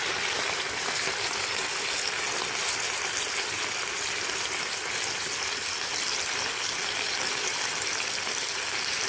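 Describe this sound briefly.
Back bacon frying in sunflower oil in a Trangia frying pan: a steady crackling sizzle.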